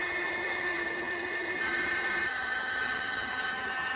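Electric heat gun running, a steady fan whir with a high whine. The whine steps slightly lower about two seconds in.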